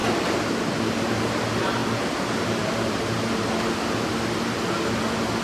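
New York City subway train running away down the tunnel after leaving the platform: a steady rumble and hiss with a low hum, easing slightly as it goes.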